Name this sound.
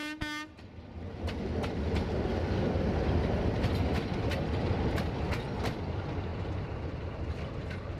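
diesel locomotive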